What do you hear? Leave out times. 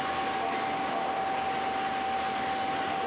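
Double-shaft shredder with two 30 kW electric gear motors running while shredding iron chips. It makes a loud, steady mechanical noise with a constant high whine.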